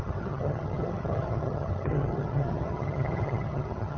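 A distant aerial firework shell bursting about two seconds in: one sharp boom that rolls on in a short rumble. A few fainter low thumps sound around it.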